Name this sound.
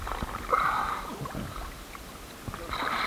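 water lapping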